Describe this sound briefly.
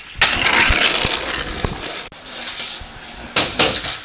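Skateboard wheels rolling on a hard surface, broken by several sharp clacks of the board popping and landing.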